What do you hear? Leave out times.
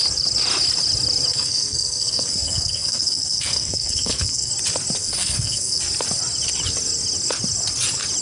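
A steady chorus of night insects chirping in a high, rapidly pulsing drone.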